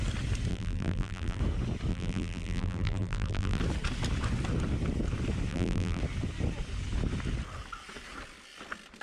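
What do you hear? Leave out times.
Wind buffeting the camera microphone and knobby tyres rolling over a dirt trail during a fast mountain-bike descent, with small rattles and knocks from the bike.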